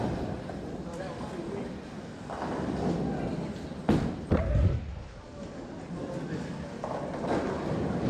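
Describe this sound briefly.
Bowling alley din: ongoing background voices with a few sharp thuds of bowling balls landing on the lanes and striking pins.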